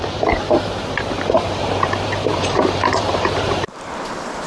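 Footsteps through woodland undergrowth, with twigs and dry leaves cracking and rustling in an irregular run of short crunches over a low steady background. It stops abruptly about four seconds in.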